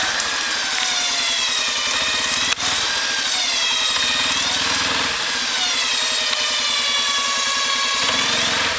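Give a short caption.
Quad bike (ATV) engine revving up and down over and over as it labours up a steep dirt bank.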